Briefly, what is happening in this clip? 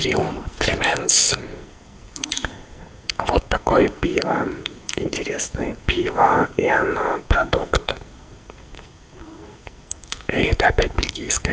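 A man whispering close to the microphone in several stretches with short pauses, with many soft clicks through it.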